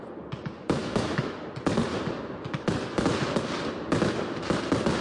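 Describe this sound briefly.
Professional fireworks display.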